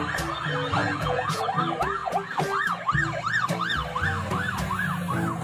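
Ambulance siren sound, a fast wail rising and falling about two to three times a second, stronger from about halfway in.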